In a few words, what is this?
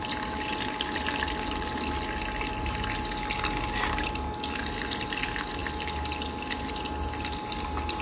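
toy sink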